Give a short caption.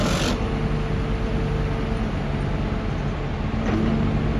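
A steady low mechanical hum, like an engine or motor running, over a continuous rushing noise.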